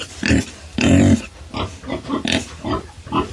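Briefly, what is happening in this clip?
Collared peccaries grunting: about seven short, separate grunts and huffs, spaced irregularly.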